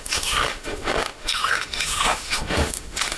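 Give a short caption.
Crushed ice being bitten off a frozen mound and chewed: a dense, continuous run of crisp crunches with no pause.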